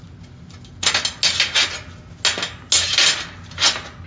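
Sharp metal clanks and clinks, about half a dozen starting about a second in, as a steel hold-down clamp is released and lifted off a steel welding table and pliers are used on the welded steel plates.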